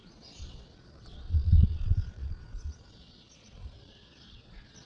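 Birds chirping faintly and continually in the background, with a short cluster of dull low thumps about two seconds in.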